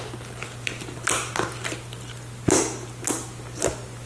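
Fingers poking and pressing glossy white slime with black foam beads in a plastic tub, giving sharp, irregular clicks and pops, about eight in all, the loudest about a second and a quarter in and near the middle.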